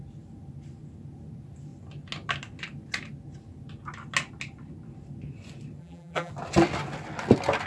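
Light clicks and taps of plastic doll parts and a clear plastic packaging tray being handled, then from about six seconds in a louder, busy crinkling of a clear plastic packaging bag.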